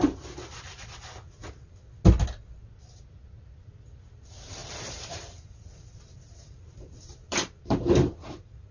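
Plastic cups and a paint palette being picked up and set down on a plastic-sheeted work table: a few scattered knocks and light rustles, with a longer scraping rustle about four and a half seconds in.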